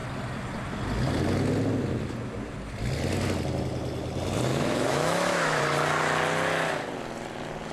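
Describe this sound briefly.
Fuel-injected GM Ram Jet 350 V8 of a 1950 Ford Custom through its stainless dual exhaust and Smitty's mufflers.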